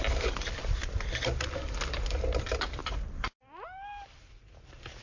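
Footsteps and rustling through grass with wind rumbling on the microphone, then after a sudden cut a single short rising whine-like animal call.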